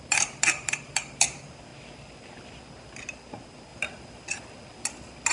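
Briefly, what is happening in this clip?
Metal garlic press clicking and tapping against a glass baking dish as garlic cloves are crushed and knocked out.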